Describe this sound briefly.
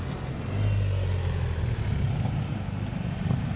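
Twin-engine jet airliners on final approach passing low overhead: a loud, steady engine rumble with a high fan whine that slides down in pitch as each jet goes over.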